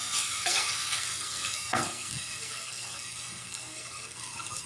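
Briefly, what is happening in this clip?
Pork belly pieces sizzling in a frying pan on low heat as they begin to render their own fat, the hiss fading slowly. A wooden spatula knocks against the pan several times as the meat is stirred and turned.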